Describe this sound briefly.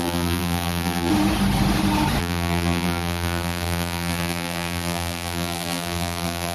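Hong Kong double-decker tram running along its street tracks, heard from on board, with road traffic and bus engines around it: a steady rumble.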